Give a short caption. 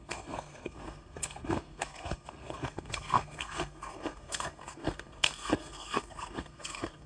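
Crushed ice being bitten and chewed, with many sharp, irregular crunches close to the mouth.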